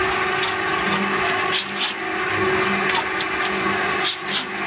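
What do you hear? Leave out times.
Electric pan mixer running: its drive motor and gearbox hum steadily while the roller wheel and scraper blades churn and scrape a wet mix of soil, sand and lime around the steel pan. Sharp knocks and clicks come at irregular intervals.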